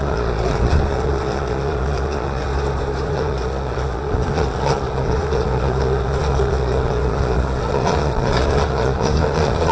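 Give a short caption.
Kubota M6040SU tractor's diesel engine running under load while it drags a disc plow through dry soil, with scattered crunching and clatter from the discs breaking up clods.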